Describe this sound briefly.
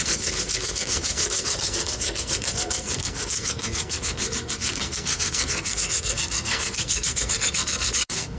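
Electric angle grinder grinding the steel of a leaf-spring machete blade.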